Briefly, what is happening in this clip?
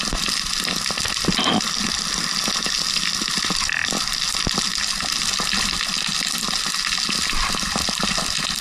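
Underwater ambience over a coral reef: a steady hiss with scattered crackling clicks throughout, and a few short groups of higher squeaks.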